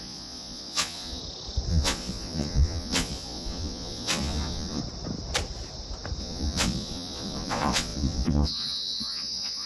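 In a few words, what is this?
clay spattering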